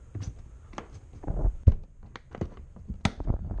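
A DJI Phantom 4's grey foam carrying case being handled and shut, giving a run of scattered taps and clicks. The loudest is a sharp click about three seconds in, as the latch is fastened.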